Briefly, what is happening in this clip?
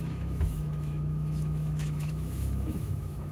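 Jeep Gladiator's engine crawling at low speed, heard from inside the cab: a steady low drone that swells and dips with the throttle, with scattered short knocks and rattles as the Jeep rolls over a rocky trail.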